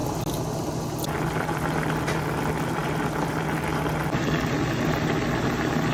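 Chicken pieces simmering in a frying pan of water and fat, the liquid bubbling steadily.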